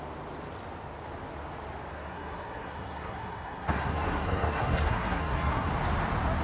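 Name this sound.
dog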